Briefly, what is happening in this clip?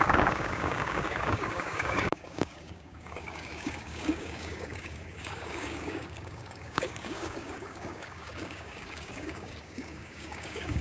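Wind buffeting the microphone over lake water lapping against a stone embankment.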